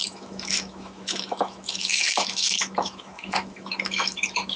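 Close-up eating of a crunchy taco in a lime-flavoured shell: irregular crunching and wet mouth clicks, with the biggest crunch about two seconds in. The shell gives a little chew yet still crunches, which the eater takes for the shell being slightly stale.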